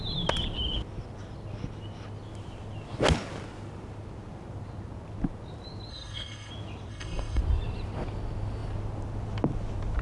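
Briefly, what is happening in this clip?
A golf club striking the ball in a full swing.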